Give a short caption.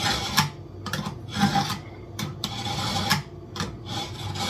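Steel kitchen knife blade being sharpened on rough masonry.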